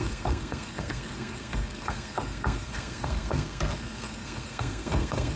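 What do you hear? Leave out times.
Chopped chicken and vegetables sizzling in a wok while being stirred.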